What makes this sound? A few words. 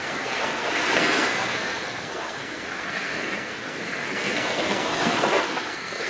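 ocean waves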